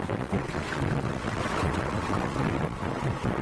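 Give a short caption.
A small 600 mm narrow-gauge locomotive running as it pulls its passenger car along, with wind buffeting the microphone over the engine's low rumble.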